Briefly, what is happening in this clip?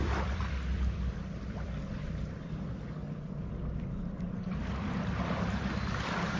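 A boat being hauled up out of the water into a seaside boathouse.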